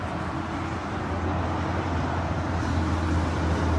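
Steady low rumble of background traffic noise, with no distinct events.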